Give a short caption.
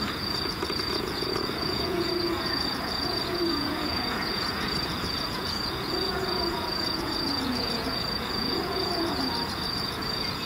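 Night insects chirping steadily in a high, finely pulsing trill, over a faint murmur of people talking.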